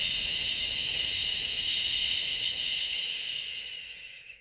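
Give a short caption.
A woman's long, steady "shhh" exhaled through the mouth: the Taoist healing sound for the liver.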